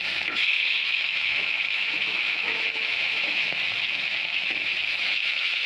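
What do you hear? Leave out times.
Katla fish head and pieces frying in hot oil in a kadai, making a loud, steady sizzle with occasional small crackles.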